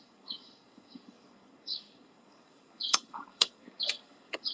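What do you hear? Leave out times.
A bird chirping in short, scattered high notes.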